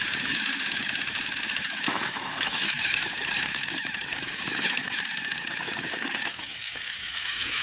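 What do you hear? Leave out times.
Motorised toy trains running: small battery-powered motors and gears give a steady, high-pitched rattling buzz, with plastic wheels clattering on the track.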